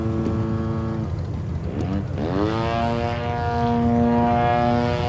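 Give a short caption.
Radio-controlled model airplane flying overhead, its engine and propeller droning.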